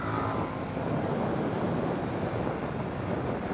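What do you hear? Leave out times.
Wind rushing over the microphone of a Kawasaki Z650 at steady road speed, with the motorcycle's parallel-twin engine and road noise running under it.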